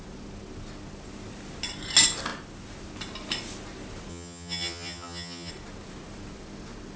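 A metal spoon clinking against a ceramic bowl of coffee as biscuits are dipped and pressed down. There is a loud clink about two seconds in, another at about three and a half seconds, then a quick run of lighter clinks around five seconds.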